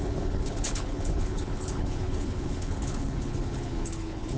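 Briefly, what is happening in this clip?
Inside the cabin of a 2014 Ford Boss 302S: the 5.0-litre V8 runs at low road speed, slows.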